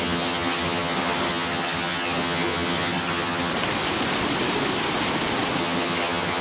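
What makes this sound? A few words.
insect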